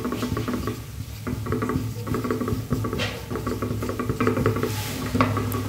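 Dry-erase marker squeaking and scratching faintly across a whiteboard in runs of quick strokes, with short pauses between them as words are written.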